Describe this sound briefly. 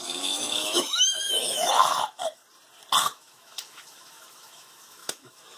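A man hacking and retching in several bouts, his voice straining and bending in pitch as he tries to bring up phlegm, which he says comes up with blood every day.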